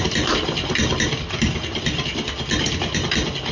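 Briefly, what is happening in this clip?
An egg being beaten in a bowl.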